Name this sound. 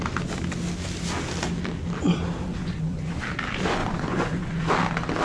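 footsteps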